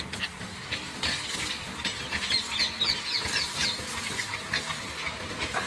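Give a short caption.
Young puppies squeaking and whimpering as they shuffle about in dry grass, with the crackle and rustle of the grass.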